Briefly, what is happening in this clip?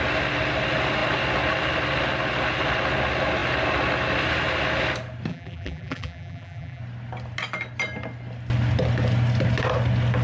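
Countertop blender running steadily while puréeing thick chickpea paste for hummus.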